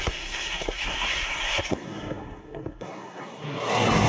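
Crackling sharp pops and a hard crack about two seconds in, then a loud rushing blast near the end: a small explosion or firework going off.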